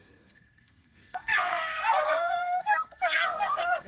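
Beagle-type rabbit hound baying while running a rabbit: one long drawn-out bay about one and a half seconds in, then a shorter one near the end.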